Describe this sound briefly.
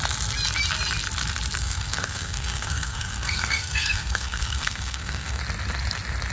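Whole fish sizzling on a hot grill over a wood fire, a steady hiss that swells and fades, with fine crackling from the fire. Short bursts of high bird chirps come through a few times.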